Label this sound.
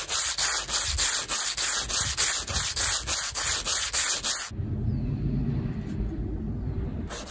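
sanding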